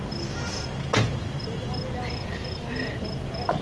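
A single sharp knock about a second in, over a low steady background hum, with a faint high-pitched chirp repeating in short pulses.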